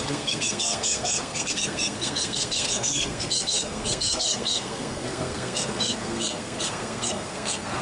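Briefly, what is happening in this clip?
Small songbirds chirping in rapid, high-pitched twittering runs, coming in several bouts separated by short pauses.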